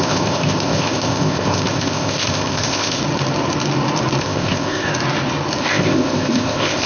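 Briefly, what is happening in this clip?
Thin slice of wagyu beef sizzling on the wire mesh of a tabletop yakiniku grill, fat spitting in a fine, steady crackle, over a steady low hum from the overhead smoke extractor.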